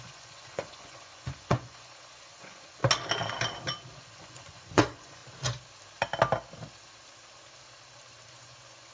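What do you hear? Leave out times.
Chopped onions and freshly added tomatoes sizzling in hot oil in a stainless-steel pot, stirred with a steel ladle.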